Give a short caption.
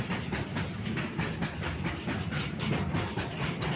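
A long freight train's loaded wagons rolling past at close range, with a steady, dense clatter of steel wheels over the rails.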